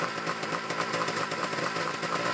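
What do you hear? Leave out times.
A 1973 Suzuki two-stroke triple motorcycle engine starting cold on choke after sitting for over a week.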